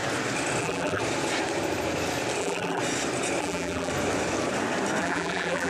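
Engines of two off-road rock-racing buggies running and revving as they crawl over rocks, the revs rising and falling, most strongly near the end.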